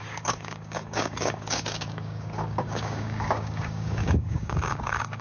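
Long zipper in a pop-up camper's canvas wall being pulled open by hand in short, raspy tugs, over a steady low hum.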